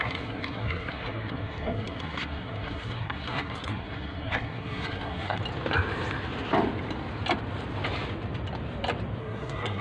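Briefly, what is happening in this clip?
Irregular metal clanks and knocks from work under a truck, with a bottle jack set under the leaf springs to change a flat tyre on the loaded truck, over a steady low hum.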